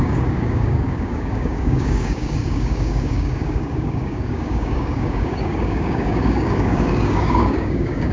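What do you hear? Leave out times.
City street traffic: buses and cars passing in a steady stream of engine and tyre noise, swelling and easing as vehicles go by.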